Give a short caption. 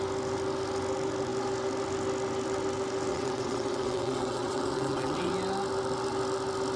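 Milling machine spindle running with a constant steady hum while drilling a tiny number 76 hole through a sensitive drill chuck.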